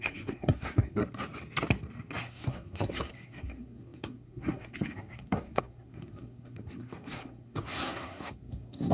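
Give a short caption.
Hands handling a Blu-ray box set's clear plastic case and cardboard box, making irregular clicks, taps and rustling. The packaging knocks sharply against the table a few times.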